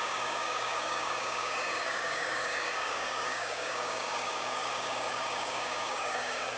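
Handheld hair dryer running on a medium fan setting with cool air, giving a steady rush of air with no change in speed.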